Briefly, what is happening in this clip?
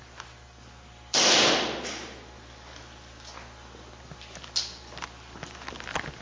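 Three loud, sudden bangs echoing in a large indoor hall during airsoft play.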